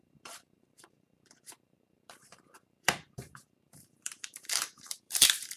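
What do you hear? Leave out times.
Light clicks and slides of trading cards being handled.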